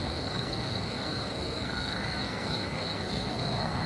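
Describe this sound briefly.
Night ambience of crickets trilling steadily in a fast, high-pitched pulse.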